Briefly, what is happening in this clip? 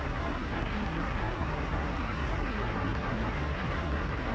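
Steady wind rush at highway speed over a 2023 Yamaha R1 sport bike, with the engine running underneath at cruising revs.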